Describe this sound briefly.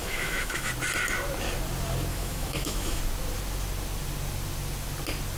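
Computer mouse clicking.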